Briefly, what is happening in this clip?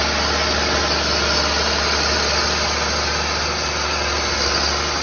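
John Deere 650G crawler dozer's diesel engine running steadily as the machine pushes its blade through brush and soil.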